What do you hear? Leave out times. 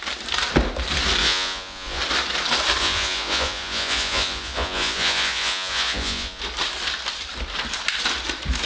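Paper wrapping being torn and crinkled off a hard plastic toy case, a continuous crackling rustle full of small clicks, with occasional knocks of the plastic case.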